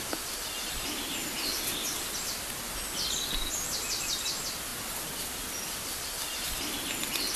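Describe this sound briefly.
Woodland ambience.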